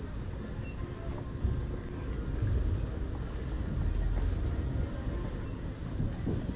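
Wind buffeting the microphone, a heavy uneven low rumble, with faint voices of passers-by in the background.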